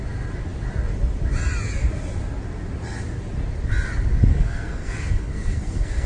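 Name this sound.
crow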